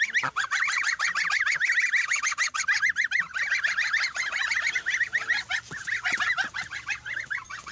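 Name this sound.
goose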